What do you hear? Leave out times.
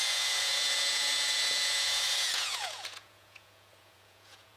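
Electric drill boring through cork roadbed into the wood beneath.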